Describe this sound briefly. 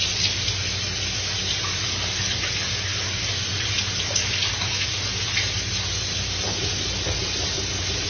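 Kitchen sink faucet running steadily while hands are washed under it, an even rush of water over a low steady hum.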